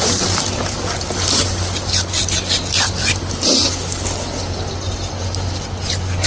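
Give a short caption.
Knife cutting and pulling through a black bear's hide during skinning: faint scraping and tearing of skin and fur, with a few short sharper crackles.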